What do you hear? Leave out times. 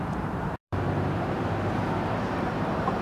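Steady outdoor city traffic noise, a continuous low rumble of passing vehicles.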